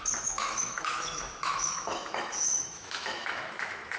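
Table tennis rally: the ball is struck by rackets and bounces on the table, each contact a sharp click with a high ringing ping that echoes in a large hall. After about two seconds the hits give way to a run of quicker, lighter clicks as the rally ends.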